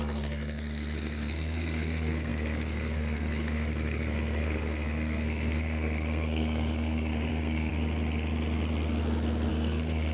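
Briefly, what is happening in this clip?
Zetor tractor's diesel engine running steadily under load while pulling a plow.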